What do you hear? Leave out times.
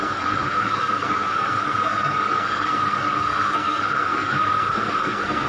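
Steady background hiss with a constant high-pitched whine running under it, unchanging and without other events.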